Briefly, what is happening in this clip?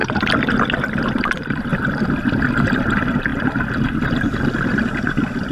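Scuba diver breathing through a regulator underwater: hissing inhalations alternating with long bubbling exhalations.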